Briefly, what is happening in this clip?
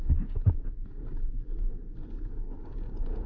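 A ridden horse's hooves on a sandy forest track, with scattered knocks over a steady low rumble of wind on the GoPro's microphone.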